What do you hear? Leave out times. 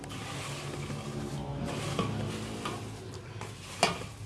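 Dried leafy greens being pushed and tipped by hand from a metal tray into an aluminium cooking pot: rustling of the dry leaves, with several sharp metal clinks of the tray against the pot.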